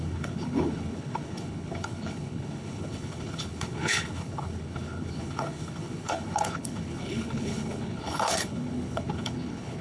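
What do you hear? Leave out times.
Hard plastic being handled: a toy train's battery compartment, with a few short sharp clicks and taps spread through.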